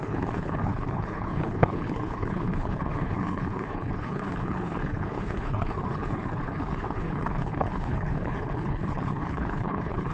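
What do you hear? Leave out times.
Battery-powered RC car driving over asphalt with the microphone riding on it: a loud, steady rumble of tyres and drivetrain with a faint electric motor whine.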